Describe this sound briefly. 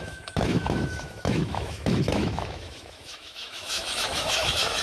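Firecrackers going off.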